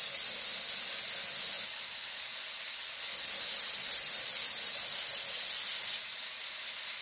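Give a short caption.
Belt grinder running steadily with a constant high whine, and a louder hissing grind each time the G10 knife scales are pressed against the belt over the small wheel.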